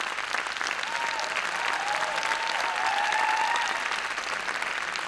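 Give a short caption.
Theatre audience applauding.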